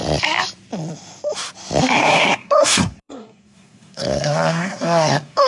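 French Bulldog grumbling and groaning in reply to its owner: a few short snorty huffs, then a low grumble, and near the end a drawn-out whining moan that falls in pitch.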